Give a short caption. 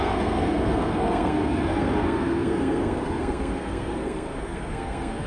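Boeing 737 jet airliner's twin engines at takeoff power during the takeoff roll.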